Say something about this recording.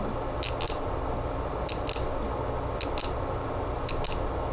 Sound effects > Other mechanisms, engines, machines
MECHClik-Blue Snowball Microphone Plastic, Clicking, Flashlight Nicholas Judy TDC
Plastic clicking like a flashlight.